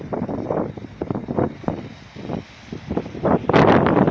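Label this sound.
wind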